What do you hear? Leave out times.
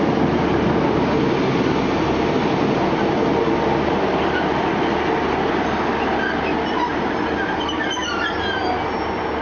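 Class 142 Pacer diesel railbus at a platform.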